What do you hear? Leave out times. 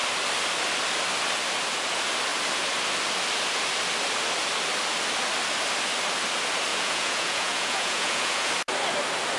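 Minoo waterfall's falling water rushing as a steady, even hiss.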